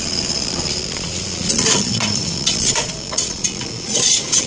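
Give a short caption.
A metal spatula scraping and clinking against a stainless pressure cooker pot as pork ribs, onion and tomato are stirred, over a light sizzle. The clinks come thick and fast for most of the stretch.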